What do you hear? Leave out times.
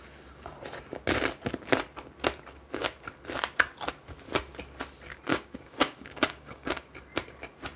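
A person biting and chewing tanghulu: the hard candied-sugar shell on the fruit cracks in many sharp, irregular crunches, one after another, with chewing in between.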